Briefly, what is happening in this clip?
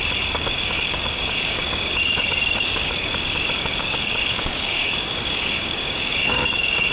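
Night chorus of crickets trilling steadily.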